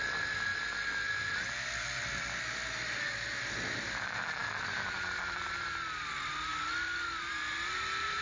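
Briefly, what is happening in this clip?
WLtoys V262 quadcopter's electric motors and propellers whining close to the onboard camera, the pitch wavering up and down with throttle.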